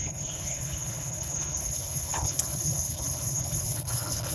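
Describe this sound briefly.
Vintage Coleman 425E white-gas camp stove burner lit and burning with a low rushing sound that grows louder.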